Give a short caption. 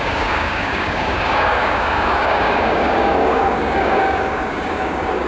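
Airbus A321 jet engines on the landing roll.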